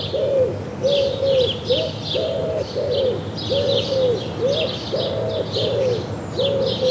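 A pigeon cooing over and over in soft, rounded notes, about two half a second in loose phrases, while small songbirds chirp and twitter in quick high bursts.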